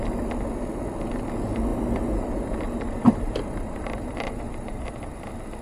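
Toyota car driving slowly on a paved road, heard from the dashboard camera inside the cabin: a low, steady engine and tyre rumble that grows quieter near the end as the car slows. About two and a half seconds in there is a single sharp knock, with a few faint clicks around it.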